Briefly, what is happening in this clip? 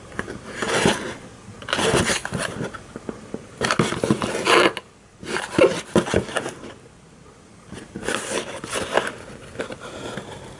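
Small cardboard toy-car box handled close to the microphone: scraping and crinkling of card under the fingers in several short bursts.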